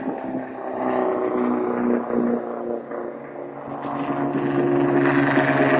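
Race car engine running at speed, its note shifting in pitch and growing louder as a racing sedan comes past near the end.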